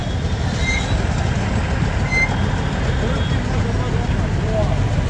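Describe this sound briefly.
Engines of a slow-moving military convoy, an armoured vehicle and pickup trucks, running with a steady low rumble, mixed with crowd voices and a few short high-pitched tones.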